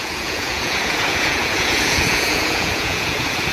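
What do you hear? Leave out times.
Freight train of open wagons rolling past.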